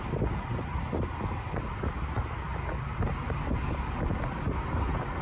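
Moving car's road and wind noise: a steady low rumble broken by irregular short thumps and buffets. It cuts off suddenly near the end.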